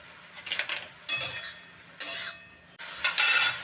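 Spatula scraping and stirring cabbage and potato pieces in an aluminium kadhai, in about four strokes, the longest near the end, with the vegetables sizzling quietly between them.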